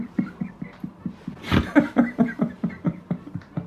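A woman laughing in rapid, breathy pulses, several a second, with one sharp breath about halfway through and her voice rising in pitch just before the end.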